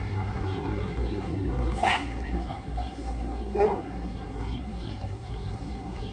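Muscovy ducks giving a few short, soft calls while foraging, the loudest about three and a half seconds in, over a low rumble.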